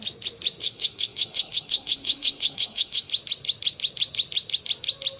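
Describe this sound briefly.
Plain prinia (prenjak sawah) singing.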